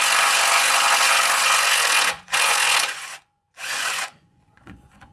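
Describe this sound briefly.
Cordless impact wrench run in a few short bursts.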